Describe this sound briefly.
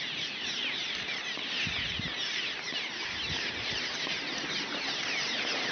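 Steady rushing hiss of a fast-moving river in flood, swollen by heavy rain, with a few faint ticks scattered through it.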